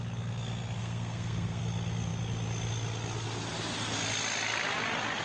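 Diesel semi truck engine running with a steady low drone as the truck drives by. Tyre and road noise swells about three and a half to four and a half seconds in as it passes close, and the engine drone fades after that.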